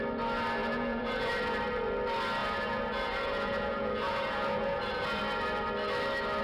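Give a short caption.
Church bells of the Cathedral of St. Domnius bell tower ringing a loud, continuous peal.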